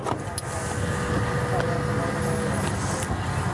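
Power side door of a Braun Ability MXV wheelchair-accessible SUV opening after the key-fob command: a click about a third of half a second in, then a steady electric motor whir with a faint steady whine through the middle as the door drives open.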